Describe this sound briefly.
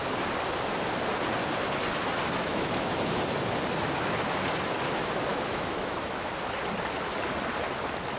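Ocean surf.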